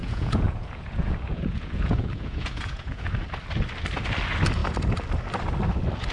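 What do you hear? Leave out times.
Mountain bike riding down a rough dirt trail, heard from a camera on the bike or rider. Wind buffets the microphone while the bike rattles and knocks over the bumps in quick, irregular succession.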